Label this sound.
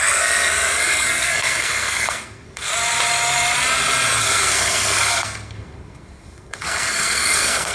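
toy car motor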